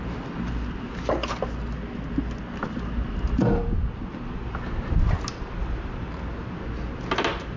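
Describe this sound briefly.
Scattered metal clinks and knocks of hand tools and engine parts during cylinder head installation on an LS V8 block, over a low steady hum.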